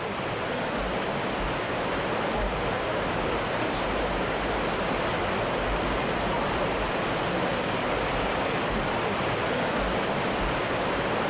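Mountain stream water rushing in shallow cascades over broad, smooth rock slabs: a steady, even rush.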